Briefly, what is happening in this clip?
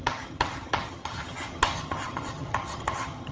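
Chalk writing on a chalkboard.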